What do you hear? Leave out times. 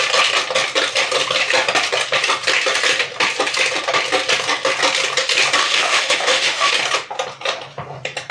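Hand-stirring cake batter in a mixing bowl: a fast, continuous clatter of the utensil against the bowl.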